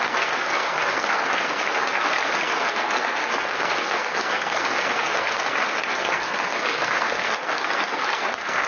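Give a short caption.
Theatre audience applauding steadily, many hands clapping at once.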